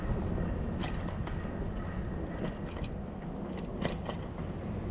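Wind rumbling steadily on the microphone outdoors, with a few faint clicks.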